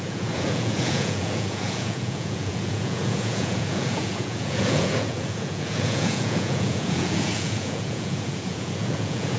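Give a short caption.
Bow wave of a Thames sailing barge under sail in a force 5 wind.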